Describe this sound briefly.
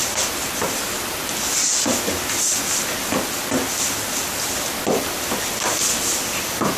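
Stiletto high heels tapping and clicking on a ceramic tile floor at irregular intervals as the wearer shifts their feet.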